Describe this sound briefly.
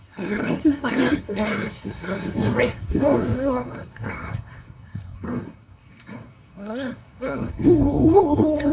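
Beagle puppies play-growling and whining over a rope toy, in many short pitched bursts with brief pauses between.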